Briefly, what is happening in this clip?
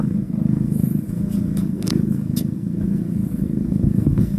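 Mother cat purring steadily while her newborn kittens nurse.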